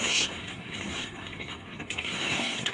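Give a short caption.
Rustling sailcloth being gathered by hand at a sailboat's mast, with wind rushing past and swelling now and then.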